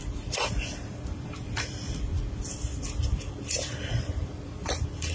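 Tarot cards being handled and shuffled: faint soft sliding rustles broken by about four sharp snaps of the cards, roughly a second apart.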